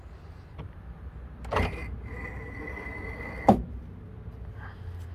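Chicken coop slide door being opened: a clack, then a steady scraping tone for about two seconds as it slides, ending in a sharp knock.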